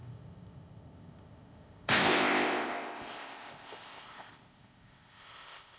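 Stoeger Stagecoach 12-gauge double-barrel shotgun firing both barrels at once with one-ounce slugs: a single loud blast about two seconds in, its echo dying away over the next couple of seconds.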